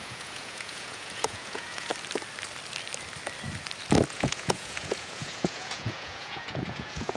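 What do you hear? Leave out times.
Steady heavy rain, with many sharp drops striking surfaces close by and a few louder clusters of hits.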